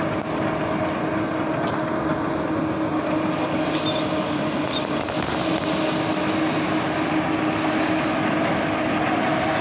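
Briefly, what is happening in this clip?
Komatsu PC200 hydraulic excavator's six-cylinder diesel engine running steadily as the boom and bucket are worked.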